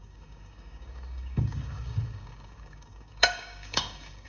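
Serving spoon scooping chicken curry from a bowl onto a plate: soft scraping and stirring of the thick curry, then two sharp clinks of the spoon against the dishes near the end.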